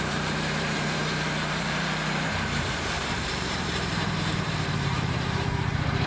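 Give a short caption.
Wood-Mizer LX150 portable bandsaw mill running steadily, its band blade cutting lengthwise through a board.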